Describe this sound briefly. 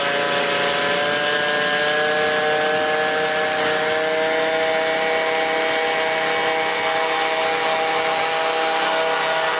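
Paramotor's small two-stroke engine and propeller running.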